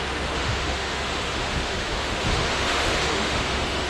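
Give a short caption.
Steady rush of river water spilling over a low weir, with wind rumbling on the microphone.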